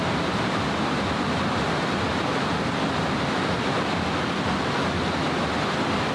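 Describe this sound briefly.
Loud, steady rush of fast-flowing mountain water, unbroken and even throughout.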